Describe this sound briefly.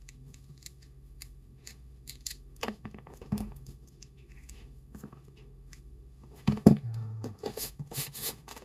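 Light metal clicks and scrapes of an American Lock 5260 padlock being taken apart with a screwdriver.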